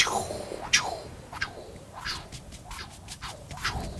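Paintbrush bristles on canvas: two sweeping strokes in the first second, then a run of quick, light dabs.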